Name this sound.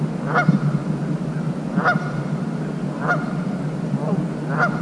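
goose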